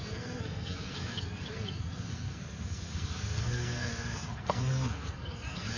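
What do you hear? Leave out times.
Motor and propeller of a radio-controlled Cub model airplane in flight.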